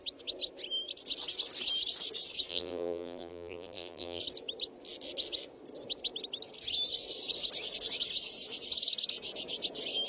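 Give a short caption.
European goldfinch singing.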